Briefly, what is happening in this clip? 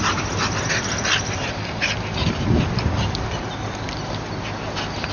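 Two young pit bulls chasing each other at play on grass, with scattered short clicks and taps over a steady low background.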